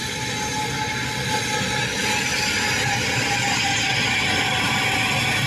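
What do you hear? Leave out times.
Diesel engine of a Kubota DC-series rice combine harvester running steadily and loudly close by.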